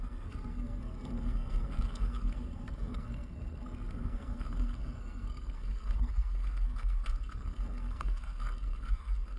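Mountain bike descending a steep, rocky dirt trail: tyres rolling over loose rock and dirt with frequent sharp knocks and rattles from the bike, under a steady low rumble of wind buffeting the bike-mounted camera's microphone.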